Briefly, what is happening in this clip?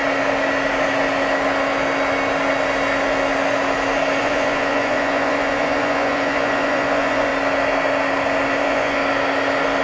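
Handheld heat gun running steadily: a rush of blown air over a steady low hum.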